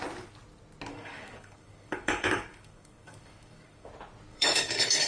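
Pots and utensils clattering at a stove: a few knocks about halfway through, then a short, loud rattle near the end.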